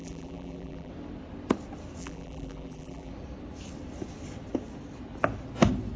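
A cardboard phone box being handled in gloved hands: rubbing and light tapping on the cardboard, with a few sharp knocks, the loudest near the end.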